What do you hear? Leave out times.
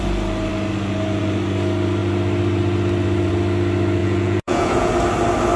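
Laser cutter and its fume-exhaust fan running: a steady machine hum with several held tones.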